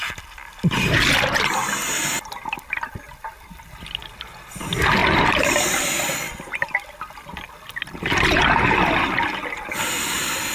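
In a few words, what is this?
diver bubbles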